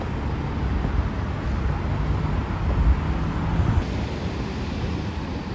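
Steady road traffic noise from a busy multi-lane city street, a continuous rumble of passing cars.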